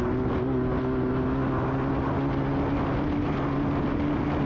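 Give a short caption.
Off-road race buggy's engine running at speed on a dirt course.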